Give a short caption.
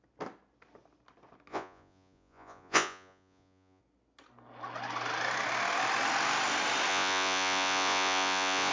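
A few sharp plastic clicks as the Ninja Ultima food processor's parts are fitted.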